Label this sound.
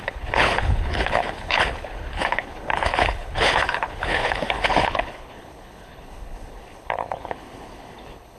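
footsteps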